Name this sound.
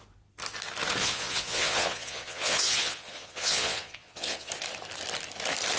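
plastic bag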